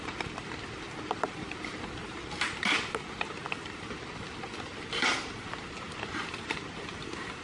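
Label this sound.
bamboo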